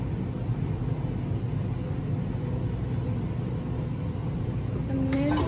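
Steady low fan hum throughout. About five seconds in, a short voiced sound rises in pitch.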